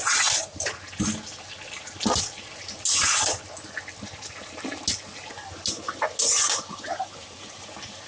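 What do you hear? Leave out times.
A metal spoon scraping and clinking against a metal kadai in short, irregular bursts with quiet gaps, as fried cabbage and potato are scooped out of the pan into a bowl.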